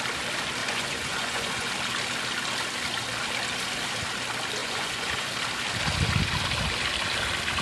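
Water trickling and splashing steadily out of the two bendy-straw jets at the bottom of a hanging 2-liter bottle onto grass, the jet reaction that makes the bottle spin. A brief low rumble comes about two-thirds of the way in.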